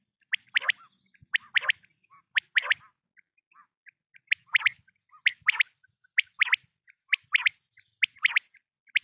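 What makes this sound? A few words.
quail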